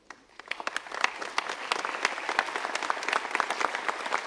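A crowd applauding: a few scattered claps at first, swelling into dense, steady applause by about a second in.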